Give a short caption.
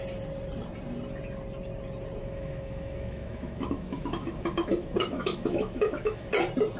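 Boat shower sump pump draining the shower basin, held on by a timed relay after the float switch has dropped: a steady hum.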